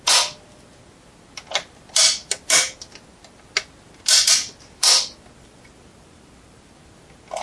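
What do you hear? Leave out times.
The switch on a Star Headlight & Lantern Co. brakeman's hand signal lantern being clicked over and over as its bulbs are turned on and off.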